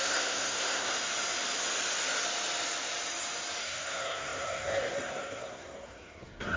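HomeRight Super Finish Max electric HVLP paint sprayer, fitted with the yellow air cap and red tip, running and spraying paint, with a steady rushing hiss of blown air. About three seconds in it fades, with a falling whine as the motor runs down, and it stops near the end.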